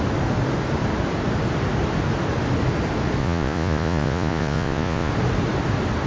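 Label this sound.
stream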